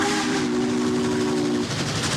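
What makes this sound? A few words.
steam locomotive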